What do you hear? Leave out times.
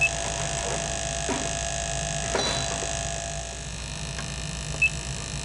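Steady hum and whine of the CO2 leak detector's small sampling pump drawing air through its wand.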